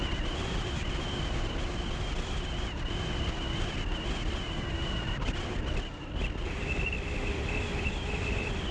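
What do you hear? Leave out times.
Wind buffeting a roof-mounted camera's microphone over the road noise of a moving car.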